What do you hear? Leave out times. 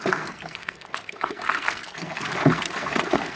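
A crowded net of small live fish flapping and splashing in shallow water, a continuous patter of water spatters.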